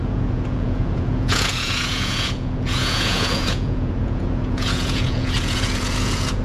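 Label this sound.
impact wrench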